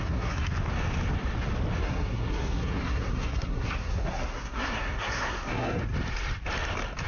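Wind buffeting the action camera's microphone as a mountain bike runs fast down a dry dirt trail, with the tyres on loose dirt and the bike clattering in sharp knocks over bumps, more often in the second half.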